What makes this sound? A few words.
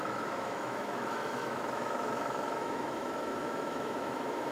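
machinery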